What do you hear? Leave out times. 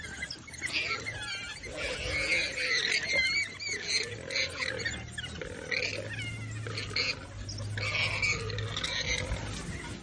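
A warthog squealing and screaming over and over in distress as African wild dogs attack and tear at it, the cries rising and falling in pitch.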